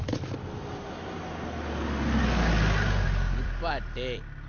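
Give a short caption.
A car drives up.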